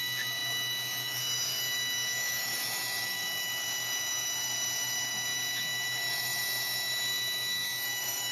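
Haas VF2 vertical machining center hand-jogging its X-axis, the servo-driven table travelling: a steady machine whine of several held high tones over a low hum, even throughout. It runs smoothly, with not a whole lot of harmonics.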